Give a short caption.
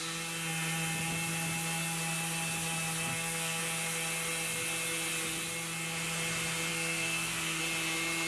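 Random orbit sander running on a cured epoxy resin and walnut panel, sanding it smooth: a steady hum with a high hiss that starts at once and dips briefly a couple of times.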